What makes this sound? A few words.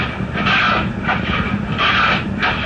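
wood carving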